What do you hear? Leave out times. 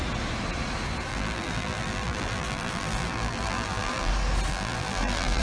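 Outdoor road traffic with large coaches and buses running past.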